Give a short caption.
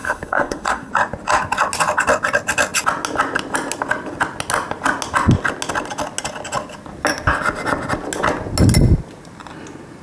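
Brass cup being scrubbed with an abrasive pad and rubbed against a stone slab: bouts of quick scratching strokes with short pauses between them.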